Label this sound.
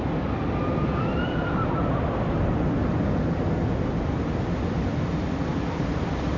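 ambient noise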